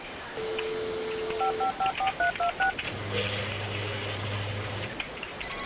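Touch-tone telephone being dialled: a steady dial tone for about a second, then seven quick keypad beeps, then a low steady hum for about two seconds.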